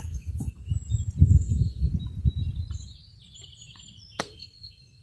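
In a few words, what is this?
birds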